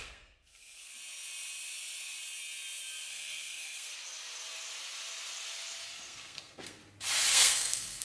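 A hacksaw rasps on a steel rod in a vise for a moment. Then an angle grinder runs with a steady hiss and cuts through the rod in two loud bursts near the end.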